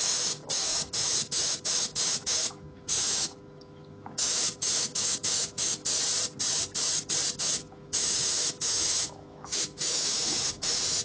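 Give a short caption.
Airbrush spraying in many short hissing bursts, switched on and off in quick succession.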